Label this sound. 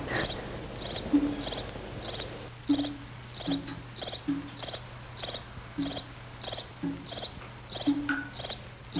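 cricket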